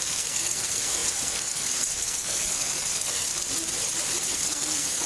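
Hail and rain falling steadily, small ice pellets hitting a wet driveway and lawn in a dense, even patter.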